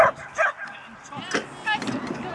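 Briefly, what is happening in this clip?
A dog barking: three short, sharp barks.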